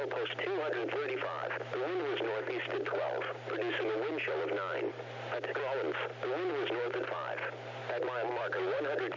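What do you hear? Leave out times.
Speech only: a NOAA Weather Radio broadcast voice reading out wind reports, received over a radio with a steady low hum underneath.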